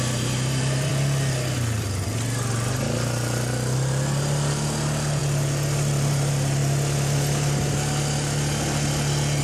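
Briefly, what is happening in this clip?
Arctic Cat 400 4x4 ATV's single-cylinder four-stroke engine running steadily under load in low range.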